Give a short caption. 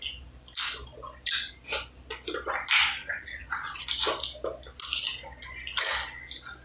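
Wet eating sounds of rice and curry eaten by hand: fingers squishing the rice and curry together on the plate, and chewing with irregular lip smacks and clicks.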